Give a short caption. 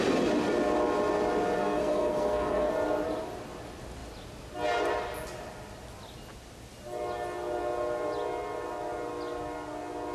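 Diesel locomotive air horn sounding a chord.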